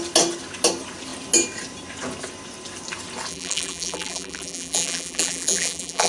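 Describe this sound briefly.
Metal spoon mixing raw ground chicken, egg and chopped vegetables in a glass bowl, with sharp clinks of the spoon against the glass.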